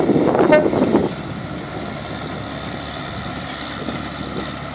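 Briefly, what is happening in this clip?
A single-car railcar (ferrobus) passes close by, its engine and wheels making a loud, fluttering rumble.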